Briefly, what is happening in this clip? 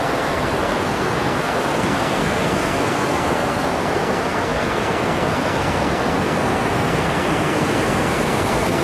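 River waterfall rushing steadily, a dense, even noise of falling water that stays at the same level throughout.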